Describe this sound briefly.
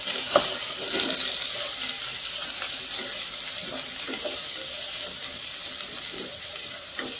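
Chopped onion sizzling in hot oil in a nonstick pot.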